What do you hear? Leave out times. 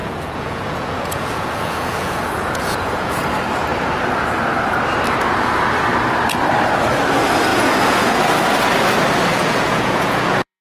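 City street traffic noise: a steady rushing that slowly swells, with a few faint clicks.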